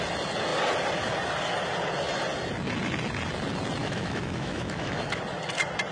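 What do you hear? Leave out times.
Steady wind noise rushing and buffeting over the microphone of a Slingshot ride's capsule as it swings through the air.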